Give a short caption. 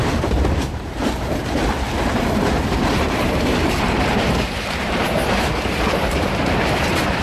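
Storm noise.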